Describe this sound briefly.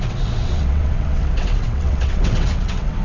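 Scania OmniCity city bus's engine and drivetrain running as the bus pulls away and drives on, with the low engine note shifting in pitch as it accelerates.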